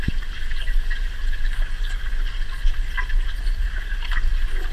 hydrophone in the city's lake. some low noise from the traffick, some motor noise from the water pump, some water insects and underwater flows
Utena, Lithuania